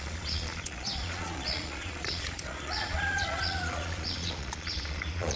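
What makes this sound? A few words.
rooster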